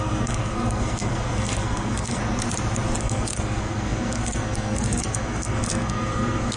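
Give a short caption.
Clear transfer tape of a vinyl decal being rubbed down and peeled off a plastic kayak hull: scattered light crackling and clicking of the film under the fingers, over a steady low hum.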